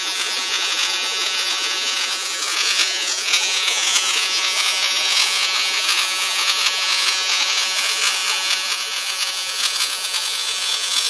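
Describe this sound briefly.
Angle grinder cutting continuously into the metal housing of a combined fuel pressure regulator and fuel filter: a loud, steady grinding hiss.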